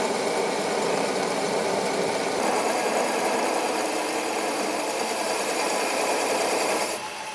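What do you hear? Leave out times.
Machine-shop machinery running steadily, a mechanical hum with cutting noise. It changes abruptly in loudness and pitch several times, at edits between shots.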